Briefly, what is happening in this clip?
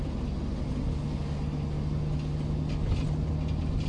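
Road vehicle driving, heard from inside the cabin: steady low engine and road rumble with a held hum.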